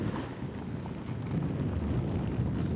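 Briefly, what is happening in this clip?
Steady wind rumble on the microphone of a camera carried down a ski slope, mixed with the hiss of sliding over packed snow.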